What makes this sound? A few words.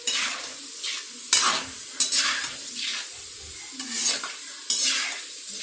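stirring pan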